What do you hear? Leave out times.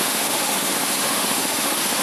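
A homemade circular-saw bench, powered by a single-cylinder dompeng diesel engine, runs steadily while ripping a thick timber beam into planks.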